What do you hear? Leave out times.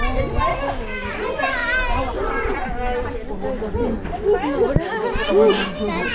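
Many children's voices chattering and calling out at once, high-pitched and overlapping, with no single voice standing out.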